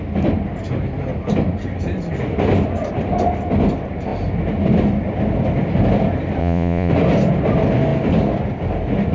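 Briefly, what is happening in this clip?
Keisei Skyliner electric train running at speed, heard from inside the passenger car: a steady rumble of wheels on rail with frequent, irregular clicks and knocks from the track.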